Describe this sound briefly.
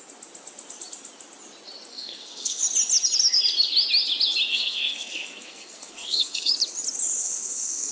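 Songbirds singing and chirping, many overlapping trills and whistles rising and falling in pitch.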